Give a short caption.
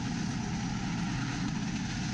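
A bamboo train (norry) moving along the rails, its small engine running steadily under a constant rumble and noise from the ride, with no break or change.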